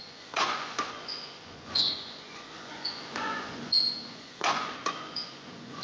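Badminton rally: racket strings striking a shuttlecock about once every one to two seconds, each hit a sharp knock, with short high squeaks from shoes on the court floor in between.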